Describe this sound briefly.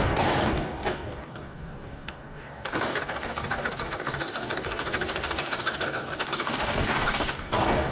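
Table-football (foosball) table played as an instrument.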